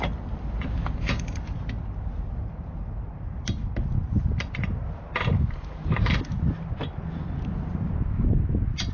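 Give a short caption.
A long click-type torque wrench on car lug nuts: a string of sharp, irregular metallic clicks and ratcheting as it is set on each nut and pulled, checking the torque that the impact wrench put on them. A steady low rumble runs underneath.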